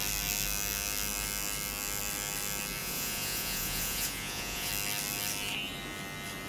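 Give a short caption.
Cordless electric hair clipper with a No. 1 guard buzzing steadily as it cuts hair. Its sound changes abruptly a few times as it is pressed and moved along the head.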